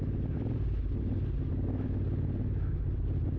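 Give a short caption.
Honda Africa Twin CRF1100 parallel-twin motorcycle engine running while riding off-road.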